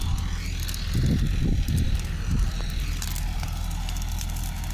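Mahindra Arjun tractor's diesel engine running steadily, under the crackle and rustle of a pile of dry brush being kicked and set burning.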